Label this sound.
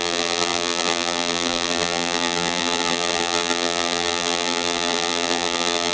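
vacuum cleaner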